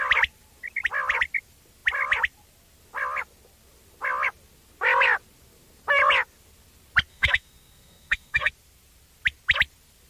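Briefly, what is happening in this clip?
Quail giving its 'wong wong' call.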